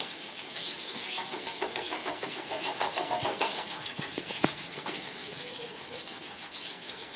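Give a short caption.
Garden sprinkler spraying water, a steady hiss with a fast, even spattering patter.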